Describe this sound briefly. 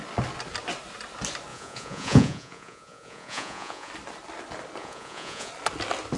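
Footsteps and movement through a debris-strewn room of a derelict house: irregular crunches, knocks and scrapes.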